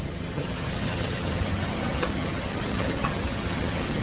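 Narrow-bladed power saw cutting a thin wooden board: a loud, steady, noisy whir.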